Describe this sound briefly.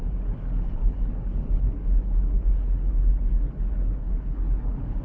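Steady deep rumble of road and wind noise from a car driving on a freeway.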